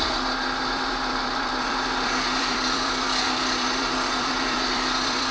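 Bench grinder running at full speed while a high-speed-steel plane iron is pressed to its coarse wheel, throwing sparks. It gives a steady motor tone under the hiss of steel being ground. This is the bevel being ground back toward the edge until the thin black line of the damaged, flattened edge is gone.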